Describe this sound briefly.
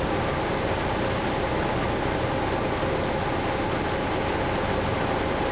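Cessna 172's piston engine and propeller heard from inside the cockpit: a loud, steady drone with rushing air noise during the landing approach.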